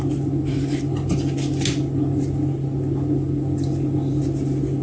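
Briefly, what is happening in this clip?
Garlic puree being squeezed from a tube onto raw seasoned chicken pieces: scattered short, soft handling noises and light clicks over a steady low hum.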